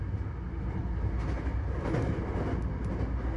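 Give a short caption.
Hankyu Kyoto Line electric train running, heard from inside the train: a steady low rumble with sharp clicks and clacks of the wheels now and then.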